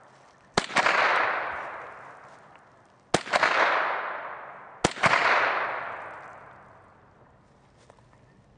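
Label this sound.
rifle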